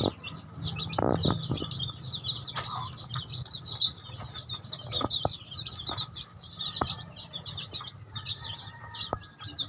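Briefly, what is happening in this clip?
A group of one-week-old native chicks peeping constantly in rapid, high cheeps.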